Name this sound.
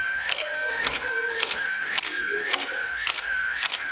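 camera shutter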